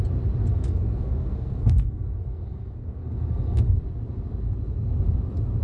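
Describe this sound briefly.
Steady low rumble of road and engine noise from a car cruising on a highway, heard from inside the cabin.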